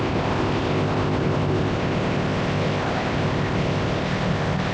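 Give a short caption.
Steady city road traffic noise, a continuous wash with the low drone of vehicle engines rising and falling slowly.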